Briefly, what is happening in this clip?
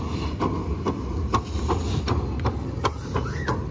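Miniature steam train running past close by.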